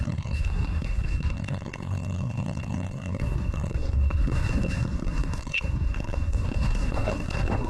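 Wind rumbling steadily on the microphone, with a sharp click about five and a half seconds in and a run of short, light knocks in the last few seconds.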